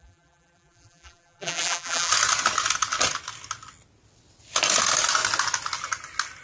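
Pink slime being handled, giving a dense, sticky crackling in two bursts of about two seconds each, each fading toward its end.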